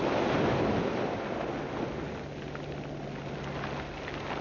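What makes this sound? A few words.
waves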